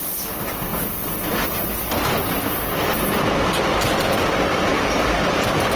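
Passenger train rolling along the track, heard from its rear end: a steady rumble of wheels on rails that grows louder about halfway through, with sharp clicks over the last few seconds.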